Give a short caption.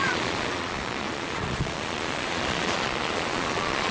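Wind buffeting the microphone.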